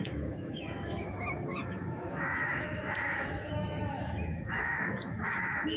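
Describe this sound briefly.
Harsh, rasping bird calls, short and repeated irregularly, about seven in all.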